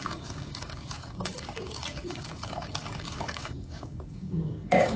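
Wooden spoon stirring a runny icing-sugar glaze in a glass bowl: soft wet scraping with light clicks. Near the end, one sharper knock as a plastic scoop of icing sugar is added to the bowl.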